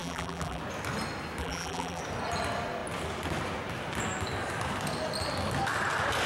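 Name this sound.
basketball game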